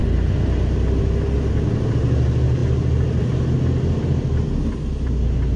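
Mercedes-Benz Actros MP4 truck's diesel engine running under load as the truck picks up speed, a steady low drone with road rumble.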